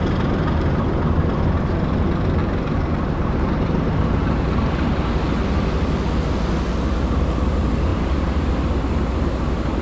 Fisherboats leaving the lock at Ostende harbour, vhf radio comms, engine noises etc. The hissing noise in the background is from a neighbouring dry dock where they were sandblasting another boat. Could well have done without that but you only get so many chances... Recorded with a bare Zoom H4n lying on a bollard.
Ostend, Belgium